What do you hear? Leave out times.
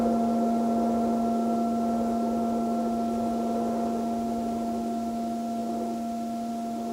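Meditation singing bowl ringing with one long, slowly fading tone and a few higher overtones, over a soft wind-like hiss.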